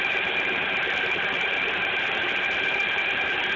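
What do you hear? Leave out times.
Walker riding mower running steadily while mowing, loud and unbroken, with a steady high-pitched whine over the engine.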